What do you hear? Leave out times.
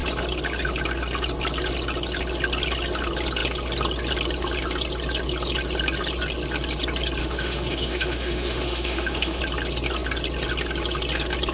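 Aquarium water bubbling and trickling steadily as air streams up from an air line, with a steady low hum underneath.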